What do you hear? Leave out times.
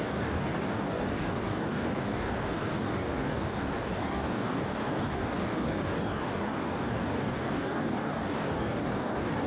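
Whitewater rushing steadily over granite boulders in a cascading mountain creek running high with snowmelt.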